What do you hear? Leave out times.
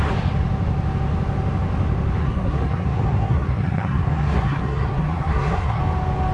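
Truck driving along: a steady low engine and road rumble with a steady whine over it, and a few brief faint knocks.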